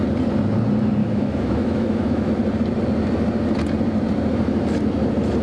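1999 Dodge Ram's 5.9-litre Cummins inline-six turbodiesel running steadily with a low drone while the truck moves slowly, heard from inside the cab.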